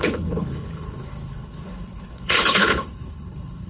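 Steel gear and synchro-hub parts of a BMW gearbox clinking against each other as they are worked apart by hand. A quick run of clinks comes in the first half-second, and a louder cluster of clinks about two and a half seconds in.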